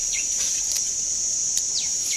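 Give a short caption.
Steady high-pitched insect drone of cicadas or crickets in dry scrub, with scattered snaps and rustles of branches being pushed aside.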